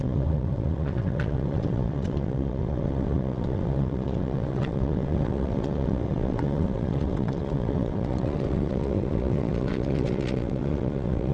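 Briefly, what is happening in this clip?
Cabin noise of an Embraer 190 taxiing, its twin GE CF34-10E turbofans running at taxi power: a steady low rumble with a couple of faint steady hums and a few faint clicks.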